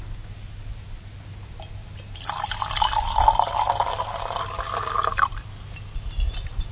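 Liquid poured from a clay jug into a clay cup: a splashing stream lasting about three seconds that rises slightly in pitch as the cup fills, then stops.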